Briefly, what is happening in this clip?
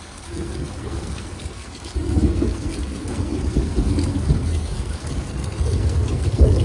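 Rain falling steadily during a thunderstorm, with thunder rumbling.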